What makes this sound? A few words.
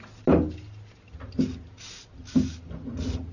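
scouring pad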